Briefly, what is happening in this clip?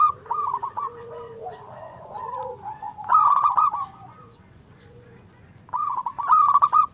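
Zebra dove (perkutut) cooing in lively, repeated staccato phrases.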